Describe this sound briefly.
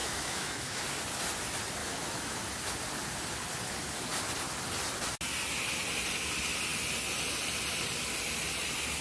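Waterfall pouring into its pool, a loud, steady rush of falling water.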